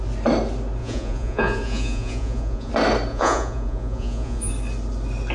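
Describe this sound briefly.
Wooden salad servers knocking and scraping against a glass mixing bowl while a salad is tossed: about eight irregular clinks.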